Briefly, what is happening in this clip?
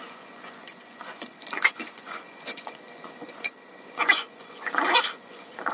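Irregular clicks, taps and rubbing from small plastic and metal parts handled and fitted back onto a Prusa i3 MK3S extruder.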